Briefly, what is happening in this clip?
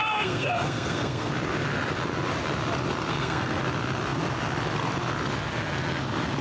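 A large pack of Yamaha WR250R dirt bikes, 250 cc single-cylinder four-strokes, running and being revved together, the engine notes rising and falling.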